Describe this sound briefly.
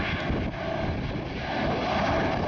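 Boeing 747-8I on final approach, its four GEnx-2B turbofans at approach power.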